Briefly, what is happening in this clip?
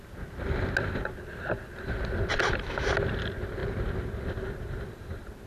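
Low rumble of wind on a body-worn camera's microphone.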